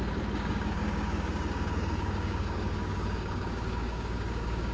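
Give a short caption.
Massey Ferguson tractor's diesel engine idling steadily.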